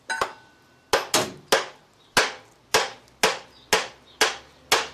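A hammer striking the cylinder head of a GM Family 1 1.4 L engine about a dozen times, roughly two blows a second, each sharp and ringing briefly, to knock the head loose from the block.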